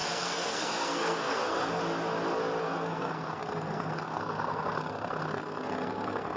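Drag-racing funny car launching at full throttle and running away down the strip, its engine very loud from the start, with a pitched engine tone through the first few seconds.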